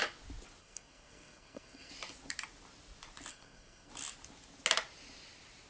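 Scissors trimming paper and the paper being handled: a handful of short, crisp snips and rustles spread out, the loudest about four and a half seconds in.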